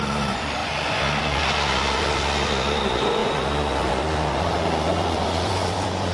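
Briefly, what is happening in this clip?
Heavy diesel truck pulling a trailer, driving close past: a steady engine drone with tyre and road noise.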